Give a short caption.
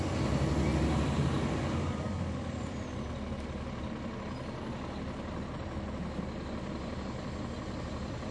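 Caterpillar C13 diesel engine and ZF Ecomat automatic transmission of a NABI 40-SFW transit bus heard from the rear seats on board, running steadily.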